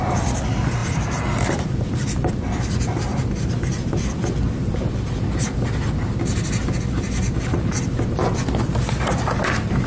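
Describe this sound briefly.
Felt-tip markers scratching and squeaking on paper in short, irregular strokes, several people drawing at once, faint over a steady low room hum.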